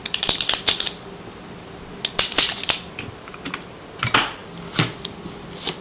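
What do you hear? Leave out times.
Irregular sharp clicks and clacks of hard parts being handled while a homemade coilgun and its spring-loaded magazine are loaded, with a quick cluster of clicks early on and single knocks spaced further apart after it.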